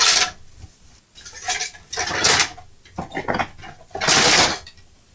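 Rummaging through stored parts and boxes while searching for a replacement connector socket, in about five short bursts of clattering and rattling.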